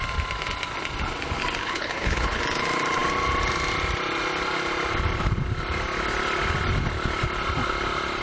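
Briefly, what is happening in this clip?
Rusi KR 125 dirt bike's engine running under throttle on a dirt track, its pitch rising and falling with the throttle, with wind rumbling on the microphone.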